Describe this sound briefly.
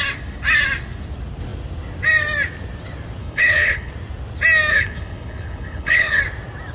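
A crow cawing repeatedly.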